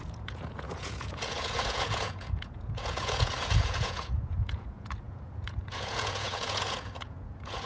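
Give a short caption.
JJRC Q69 six-wheel RC crawler's small electric drive motors whirring as it climbs over loose rock, stones crunching and rattling under its tyres. The throttle goes on and off in about six short bursts.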